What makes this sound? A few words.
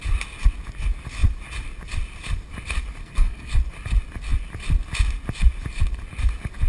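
footsteps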